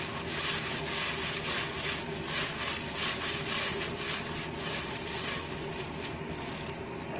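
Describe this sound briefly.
Food sizzling in a hot pan while it is stirred and scraped.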